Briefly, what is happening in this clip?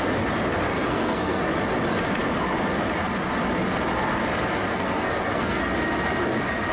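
Sanyo Electric Railway 5000 series electric train running at speed, heard from inside the carriage: a steady noise of wheels on rails and running gear, with a faint steady whine.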